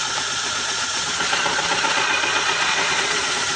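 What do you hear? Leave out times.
Belt grinder motor and belt running steadily while a steel knife blade is ground against the belt to clean up the edges.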